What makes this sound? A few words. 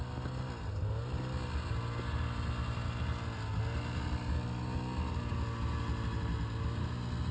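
snowmobile engine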